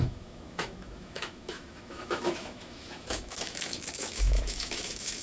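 Trading cards being handled on a desk: a few light separate clicks and taps, then steady crinkling and rustling from about three seconds in, with one low thump near the end.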